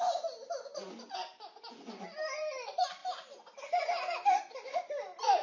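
Babies laughing and babbling in a continuous run of short, bubbly giggles.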